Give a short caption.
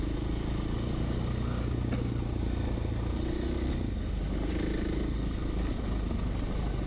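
Motorcycle engine running steadily as the bike is ridden off-road, its revs rising and falling.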